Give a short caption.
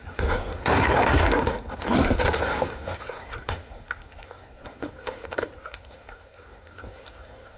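A Jack Russell terrier rummaging in a cardboard pizza box with its muzzle, making the cardboard crackle and crumple.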